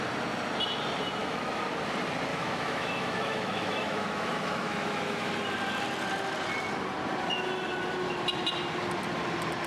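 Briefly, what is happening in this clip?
Busy city street traffic: cars, motorcycles, minibuses and a lorry passing, engines running steadily.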